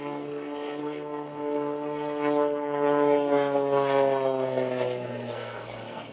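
Stunt plane's propeller engine passing overhead. It grows louder with its note bending, is loudest about halfway through, then drops in pitch and fades as the plane pulls away into a climb.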